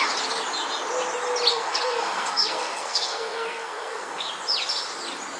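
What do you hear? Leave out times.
Small songbirds chirping and twittering: many short, high calls scattered throughout, some in quick runs, over a steady background hiss.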